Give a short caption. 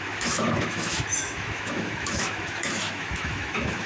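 Metal spatula scraping and clinking against a kadai while boiled moong dal is stirred into the fried spice paste, with scattered light knocks.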